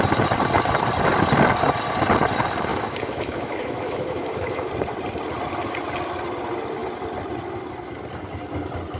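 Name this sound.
motorcycle engine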